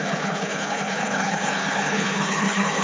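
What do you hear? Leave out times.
Kenwood Chef stand mixer's motor switched on and running with a steady whine.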